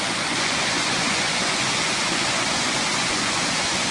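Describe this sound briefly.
Yakso Falls fanning down a rock face into a pool.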